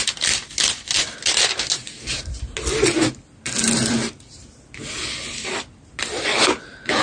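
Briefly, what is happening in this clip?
Plastic scraper tool rubbed in quick, irregular strokes over a diamond painting canvas and its clear plastic cover film, the film crinkling and scraping with short pauses between passes. The canvas is being smoothed flat so it relaxes after being rolled.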